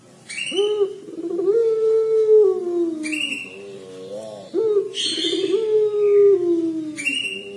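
Puter pelung dove (ring-necked Barbary dove) giving its long drawn-out 'crying' call three times, each wail holding its pitch and then sliding down, with another beginning near the end. Each call opens with a brief hissing rush.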